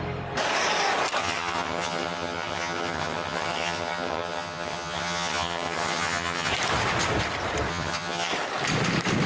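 On-ice hockey sound: skate blades scraping and carving the ice, with sticks and puck clacking over a steady arena crowd noise. About eight and a half seconds in comes a louder, deeper thumping as players hit the boards.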